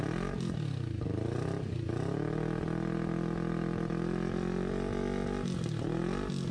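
CFMoto NK400 parallel-twin engine revved in neutral through an aftermarket slip-on muffler: a few quick throttle blips, then a rev held steady for about three seconds, then more blips dropping back near the end.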